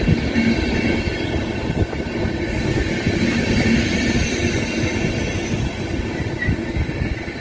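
Intercity passenger coaches rolling slowly along the platform: a steady low rumble with irregular knocks and clicks of the wheels on the track.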